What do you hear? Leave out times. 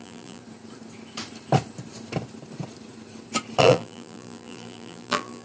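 A handful of short, sharp knocks and clicks from handling.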